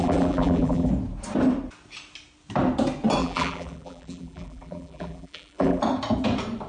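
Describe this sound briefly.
Clanks, knocks and rattles of metal and wood as a drill press table and a plywood jig board are handled and fitted. They come in about half a dozen separate clattery bursts.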